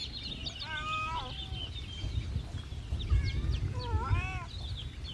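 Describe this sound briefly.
Chicks peeping: a steady stream of rapid, high-pitched, falling peeps, with lower, slower clucking calls mixed in.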